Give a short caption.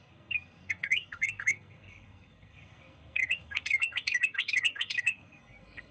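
Yellow-vented bulbul (trucukan) singing.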